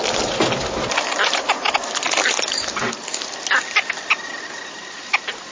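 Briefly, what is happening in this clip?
Scattered short calls from farm animals, coming irregularly through the whole stretch.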